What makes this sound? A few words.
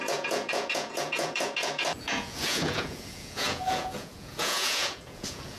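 hammer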